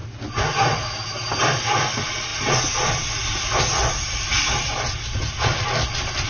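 Norfolk & Western Class A 2-6-6-4 articulated steam locomotive No. 1218 running past, its exhaust chuffing in a quick, rough rhythm under a steady hiss.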